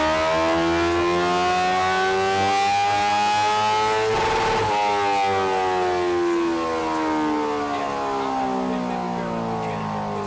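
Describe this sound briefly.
Honda CB650R's inline-four engine making two wide-open-throttle power runs on a chassis dynamometer after an ECU flash tune.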